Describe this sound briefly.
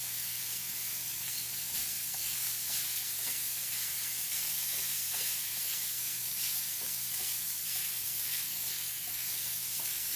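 Sliced pork sizzling steadily as it fries in a nonstick frying pan, with scattered light ticks and scrapes as the pieces are turned. A steady low hum runs underneath.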